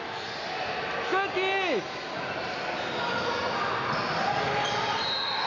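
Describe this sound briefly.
Youth basketball game sounds in an echoing gym: a ball bouncing on the hardwood court and sneakers squeaking sharply several times, with children's and spectators' voices underneath.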